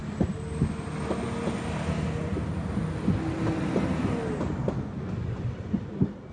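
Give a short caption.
Level crossing warning alarm sounding a repeating yodel, which the uploader reports as faulty.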